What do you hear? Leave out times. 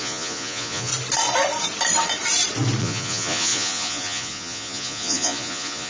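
Fried prawns going into a hot metal kadai of potatoes in masala and being stir-fried with a spatula.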